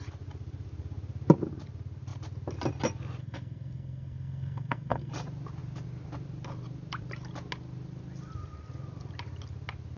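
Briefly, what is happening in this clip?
Dishes and utensils clinking and knocking during food preparation.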